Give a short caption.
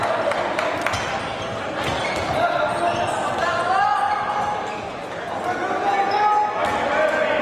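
Handball game in a sports hall: the ball bouncing and slapping on the wooden court with short sharp knocks, under shouting voices of players and spectators, echoing in the hall.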